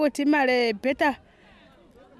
Tema Munkuli is the Secretary of Simatelele Women’s Forum. Tema talks about the duties of the Forum’s 25 members and how they are organising themselves. Among the benefits for the women she mentions that the women are able to afford the school fees for their children and buying livestock such as goats.
a recording by Ottilia Tshuma, Zubo's CBF at Simatelele; from the radio project "Women documenting women stories" with Zubo Trust, a women’s organization in Binga Zimbabwe bringing women together for self-empowerment.
19 July, 11:00